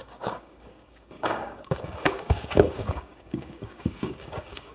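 Cardboard box flaps being pulled open and folded back, with irregular knocks and scraping rustles of cardboard.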